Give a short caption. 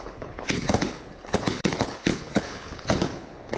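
Kimbolton Icarus Sun 130-shot firework cake (25/30 mm) firing shot after shot: a rapid, continuous string of launch thumps and star bursts.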